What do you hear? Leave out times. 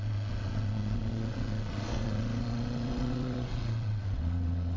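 Triumph TR3A's four-cylinder engine pulling hard on track. Its note climbs slowly through each gear and drops suddenly several times, at gear changes and lifts for corners.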